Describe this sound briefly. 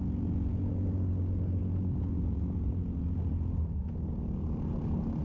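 Racing kart engine running hard at high revs, heard from on board.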